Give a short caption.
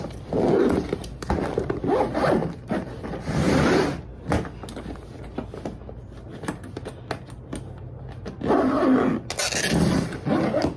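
Suitcase being packed and zipped: zipper pulls and scraping, rubbing handling noises coming in irregular spells.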